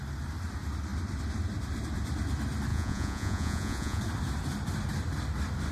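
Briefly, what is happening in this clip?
Freight train flatcars loaded with steel pipe rolling past close by.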